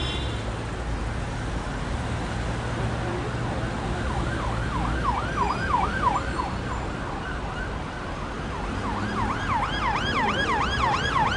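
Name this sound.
siren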